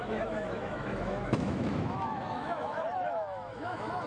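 A single sharp firework bang about one and a half seconds in, over a crowd's chatter.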